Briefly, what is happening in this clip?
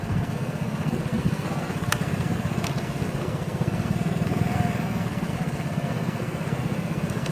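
A Vespa 300 scooter's single-cylinder four-stroke engine idling steadily with a low, even pulse.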